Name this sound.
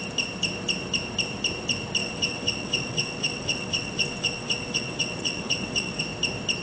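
gimbal motor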